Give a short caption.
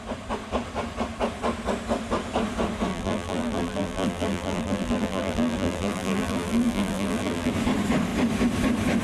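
GWR Castle-class 4-6-0 steam locomotive 7029 Clun Castle passing slowly.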